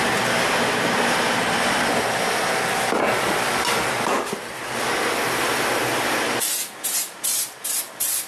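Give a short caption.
Aerosol spray adhesive being sprayed onto the back of a paper pattern.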